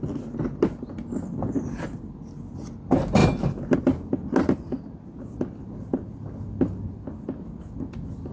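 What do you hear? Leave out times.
Irregular light clicks and knocks of a hand tool on screws and the plastic fan cover of a Flymo hover mower as the cover's screws are undone.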